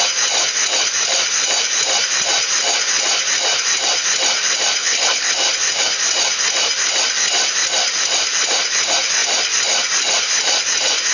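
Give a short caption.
Quarter-scale model Sturgess and Towlson V-twin steam engine running at an even speed, with a steady, rapid rhythmic beat.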